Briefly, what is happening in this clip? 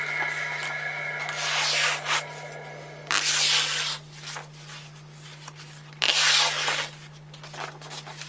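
Large Bowie knife slicing through stiff, heavy paper.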